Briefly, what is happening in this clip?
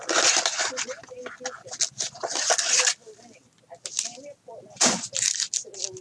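Foil trading-card pack wrappers being torn open and crinkled by hand. The tearing and rustling come in irregular bursts.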